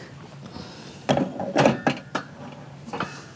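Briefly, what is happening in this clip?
Metal espresso portafilter being fitted into the group head of an Ascaso Dream Up espresso machine and twisted to lock.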